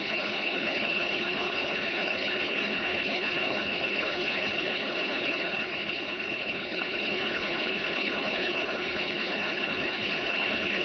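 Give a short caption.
A diesel engine idling steadily with a constant high whine over it; the sound holds level and does not build.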